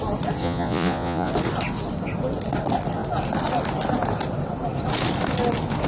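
Footsteps crunching and crackling on dry, cracked field soil and stubble, an uneven run of short clicks about twice a second, with one sharper click about two and a half seconds in.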